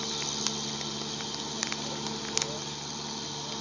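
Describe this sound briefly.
A Kubota rice combine harvester's engine running steadily under load while it cuts.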